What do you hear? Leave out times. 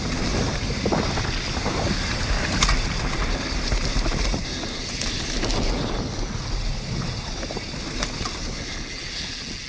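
YT Capra enduro mountain bike descending a dirt trail at speed: tyres rolling over loose dirt with frequent rattles and knocks from the bike over bumps. Wind rumbles on the microphone.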